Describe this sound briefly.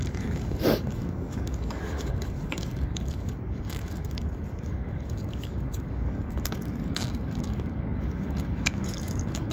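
Thin puddle ice cracking and crunching under a small dog's paws and muzzle, with scattered sharp cracks over a low crunching rustle.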